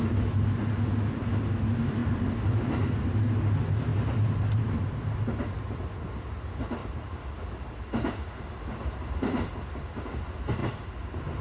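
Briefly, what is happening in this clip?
211-series electric train running on the line, heard from inside its driver's cab: a steady low rumble and hum of the running gear, with sharp clicks of the wheels passing rail joints.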